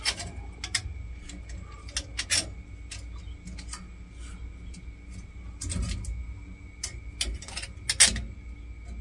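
Scattered small clicks and taps from hands handling wires and a plug connector at a gas boiler's control panel, irregularly spaced, over a faint steady low hum.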